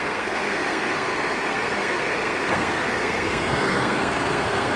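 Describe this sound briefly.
Dyson Supersonic hair dryer running, a steady rush of air at a high, strong airflow setting.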